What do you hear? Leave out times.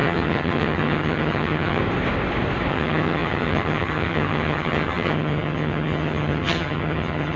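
Heavy road traffic with trucks passing close by: a loud, steady mix of engine and tyre noise.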